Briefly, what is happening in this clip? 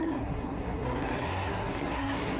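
Outlaw sprint car engine heard from inside the open cockpit at racing speed on a dirt oval, its pitch rising and falling over and over as the car accelerates and lifts through the laps, with heavy wind and road noise underneath.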